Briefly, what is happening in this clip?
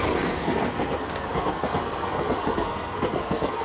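Electric-hauled express train passing close at speed.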